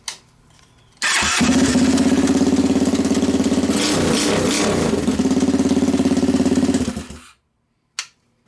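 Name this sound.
minibike engine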